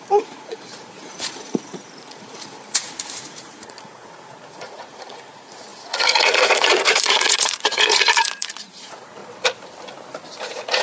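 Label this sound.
stones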